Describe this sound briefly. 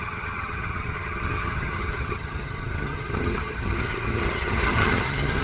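CFMoto X5 ATV engine running as the quad is ridden over rough dirt trail.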